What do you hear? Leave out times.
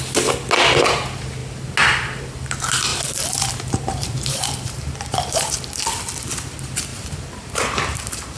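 Hands squeezing and pulling apart crunchy foam-bead slime and handling plastic slime containers: scattered crackling, crinkling bursts.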